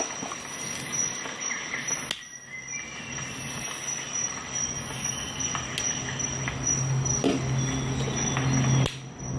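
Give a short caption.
Victorinox Rescue Tool being handled, its steel blades and tools clicking as they are folded and worked, with about ten sharp clicks at irregular intervals.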